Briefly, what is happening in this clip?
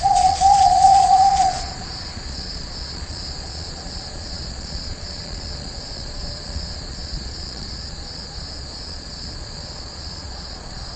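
Crickets chirping steadily.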